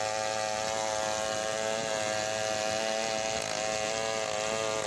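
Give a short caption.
Large two-stroke chainsaw running at high revs while ripping a log lengthwise into planks.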